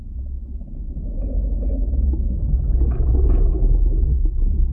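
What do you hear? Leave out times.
Deep rumble and knocking of a wooden boardwalk picked up through contact microphones clipped to it, as people walk and cycle over the planks.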